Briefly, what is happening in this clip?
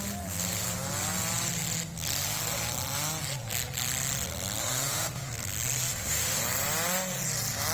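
Several four-cylinder demolition derby cars' engines revving at once, their pitches rising and falling as the drivers throttle up and back off.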